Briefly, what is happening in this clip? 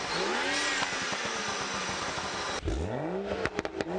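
BMW 335i's N55 turbocharged 3.0-litre straight-six, fitted with an MST Performance intake, revved in repeated short blips while parked.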